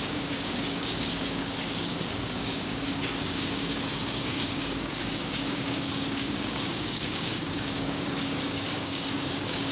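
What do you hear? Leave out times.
Heavy rain pouring onto a flooded courtyard: a steady, dense hiss of drops splashing into standing water.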